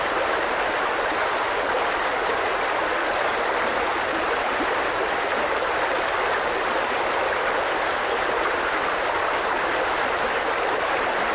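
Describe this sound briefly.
A creek's water flowing steadily: an even, unbroken rush that does not change.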